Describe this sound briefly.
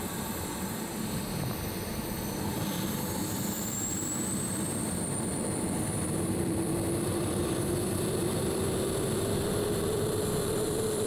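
Bede BD-5J micro jet's small Microturbo turbojet heard from inside the cockpit: a steady whine over wind rush.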